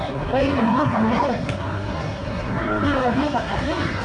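Cattle mooing: a louder call about half a second in, lasting about a second, and a fainter one near the end, over the steady chatter of a livestock market.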